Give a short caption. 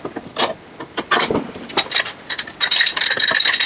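Irregular metallic clinks and clanks of steel hand tools and black iron pipe fittings being handled, and a pipe wrench gripping and turning a threaded iron pipe clamped in a bench vise. A short scraping rattle comes a little past the four-fifths mark.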